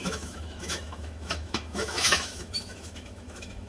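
Light metallic rubbing and clicking as a wire's spade connector is worked onto the terminal of a new oven bake element, with one louder scrape a little past two seconds in.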